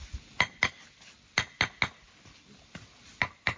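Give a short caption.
Concrete blocks being tapped level into fresh mortar with a mason's trowel.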